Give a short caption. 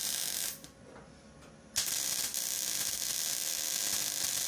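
MIG welder welding a steel shifter-mount bracket to a car floor pan.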